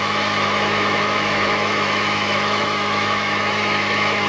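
Steady cockpit noise of a Tu-22 bomber: an even rushing hiss over a constant low hum.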